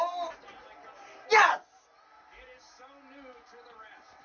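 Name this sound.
voice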